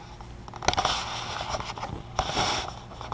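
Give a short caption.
Handling noise as the camera is moved and set in place: a couple of sharp clicks.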